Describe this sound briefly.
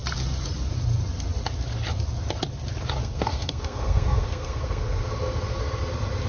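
A pot of boiling water over a wood fire with small fish just added.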